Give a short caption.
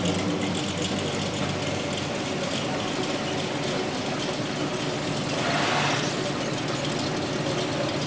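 Classic American cars' engines idling with a steady low hum.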